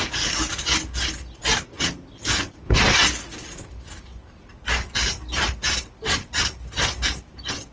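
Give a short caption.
Trampoline mat and springs creaking and rubbing in quick, irregular strokes as a body moves and scuffles on it.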